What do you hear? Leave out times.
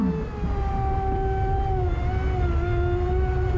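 The brushless electric motor of a Traxxas Spartan RC deep-V speedboat whines at speed over water rushing past the hull. The whine rises and falls with the throttle.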